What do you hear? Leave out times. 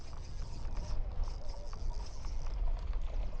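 Wind buffeting the microphone as a heavy low rumble, with rapid clicking and ticking from a fishing reel being worked.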